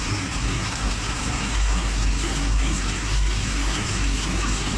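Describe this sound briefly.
Steady rain falling, an even hiss of many drops.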